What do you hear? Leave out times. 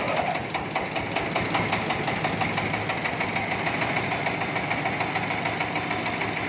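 Engine of a mobile rice-milling machine running steadily with a fast, even knocking beat.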